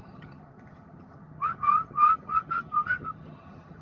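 A person whistling a quick run of about seven short, slightly rising notes, about four a second, calling a dog.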